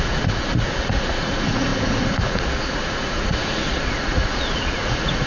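Steady hiss with irregular soft low thumps, typical of a handheld camcorder being moved and handled. Near the end a rapid series of short high chirps begins, about four a second.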